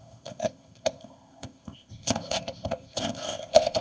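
Screwdriver clicking and scraping against the metal fittings at the carburettor of a CD70 motorcycle: irregular sharp metallic clicks, scattered at first and coming thick and fast from about halfway through.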